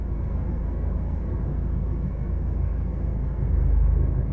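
Low, steady diesel rumble of a Volvo tractor unit hauling a loaded low-bed trailer at a crawl, heard from inside a following car. It swells briefly near the end.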